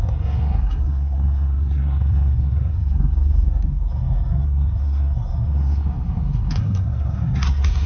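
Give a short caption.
Low, steady rumble of wind buffeting a head-mounted camera's microphone.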